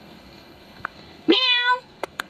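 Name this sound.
cat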